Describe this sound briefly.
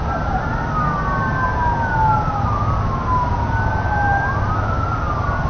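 Emergency vehicle sirens wailing, their pitch sweeping up quickly and sliding down again over and over, with more than one siren overlapping, growing slowly louder over a low rumble.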